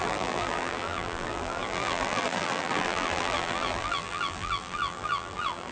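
Ocean surf washing in steadily and swelling to a peak about two and a half seconds in. Over the second half a bird gives a quick run of short, repeated calls, about four a second.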